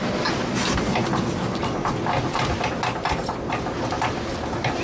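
Irregular small metallic clicks and ticks as a propane hose's brass fitting is threaded by hand onto the inlet of a Volcano stove's propane burner kit.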